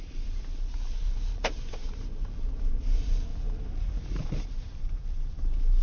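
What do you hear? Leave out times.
Steady low rumble of a car heard from inside its cabin.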